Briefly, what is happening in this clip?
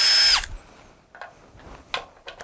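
Cordless drill-driver backing 3-inch by 3/8-inch lag bolts out of a doubled-up 2x4.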